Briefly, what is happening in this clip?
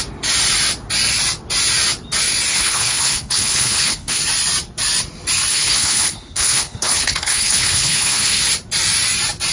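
Aerosol spray-paint can of gloss black spraying in many short bursts of hiss.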